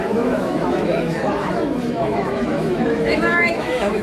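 Several people chatting at once in a large room, with a steady murmur of overlapping voices; one voice comes through more clearly near the end.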